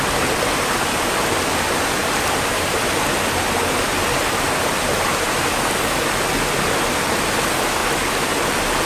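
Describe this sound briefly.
Steady, even rushing of aquarium water circulation, unchanging in level with no splashes or clicks standing out.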